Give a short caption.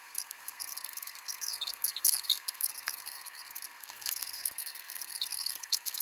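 High-pitched, squeaky chattering of a child's voice reading aloud, sped up like fast-forwarded footage so the words cannot be made out, over a thin hiss. It starts and cuts off abruptly.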